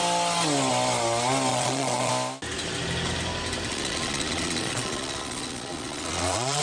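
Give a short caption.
Chainsaw cutting branches, its engine revving up and dipping again and again under load.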